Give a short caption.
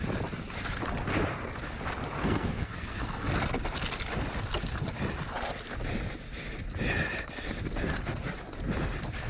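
Devinci Spartan enduro mountain bike descending fast over loose rock and gravel: tyres crunching, and the bike rattling with many short knocks over the bumps, under steady wind noise on the microphone.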